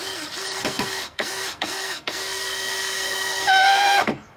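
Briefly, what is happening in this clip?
Cordless drill driving screws into wood framing in several short runs.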